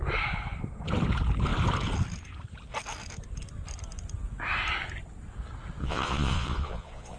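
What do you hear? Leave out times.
Water splashing and sloshing beside a kayak as a hooked fish thrashes at the surface.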